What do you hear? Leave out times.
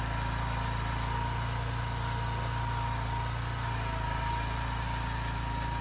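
Boxer 427 tracked mini skid steer running steadily while it drives over gravel, its engine drone carrying a steady high whine.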